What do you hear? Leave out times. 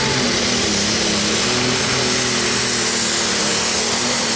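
Minneapolis-Moline G850 super stock pulling tractor's turbocharged diesel engine running at full power under load as it drags the sled, its pitch wavering.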